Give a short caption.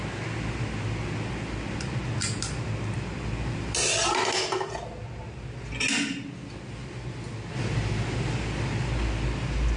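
A steel spatula clinking and scraping against an aluminium kadai as fried okra is served.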